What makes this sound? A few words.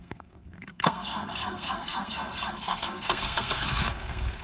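car engine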